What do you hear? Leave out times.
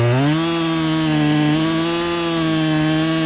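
Two-stroke chainsaw running at full throttle while cutting firewood. Its engine pitch dips again and again as it loads down in the cut and picks back up.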